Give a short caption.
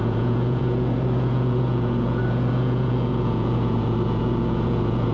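Small gas engine of outdoor power equipment running steadily at a constant speed.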